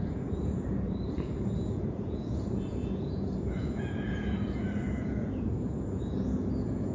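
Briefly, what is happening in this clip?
Outdoor ambience: a steady low rumble.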